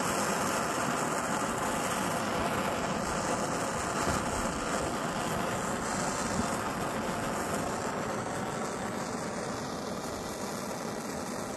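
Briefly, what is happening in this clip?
Hand-held gas torch burning steadily, its flame played over a chainsaw's exhaust deflector and spark arrestor to burn off carbon.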